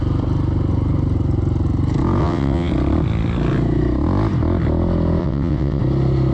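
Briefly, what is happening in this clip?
KTM 525 XC quad's single-cylinder four-stroke engine running under way on a dirt track, the pitch rising and falling with the throttle.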